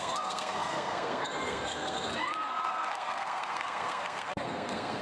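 Basketball play on an indoor court: a ball bouncing, and short squeaks of sneakers on the floor, about two and a half seconds in the loudest, over a steady background hubbub.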